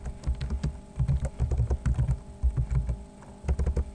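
Typing on a computer keyboard: a few short runs of key clicks with brief pauses between them, as a heading is typed into a text editor.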